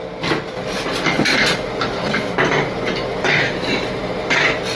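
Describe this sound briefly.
Hammer and chisel knocking loose cracked ceramic shower-floor tiles.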